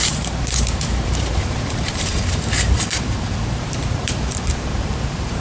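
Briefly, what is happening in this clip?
Pompon ribbon tape rustling and crinkling as its pull strings are drawn through to gather the loops into a bow. Faint scratchy swishes come in clusters.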